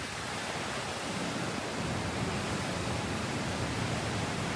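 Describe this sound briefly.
Water gushing through the gap of partly opened lock gates into a lock chamber, a steady rushing of churning whitewater as the water levels on either side are evened out.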